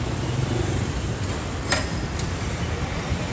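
Loud, steady rumbling noise with no clear pattern, starting abruptly after a moment of dead silence, with one sharp click a little past one and a half seconds in.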